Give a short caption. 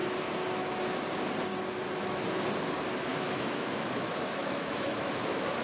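Peruza sprat-processing machinery (conveyors and grading line) running: a loud, steady mechanical rush with a few faint steady hums under it.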